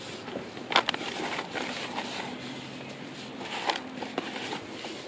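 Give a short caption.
Hands pressing and scraping potting compost around a transplanted Cape gooseberry seedling in a plastic pot: soft rustling and crumbling of soil.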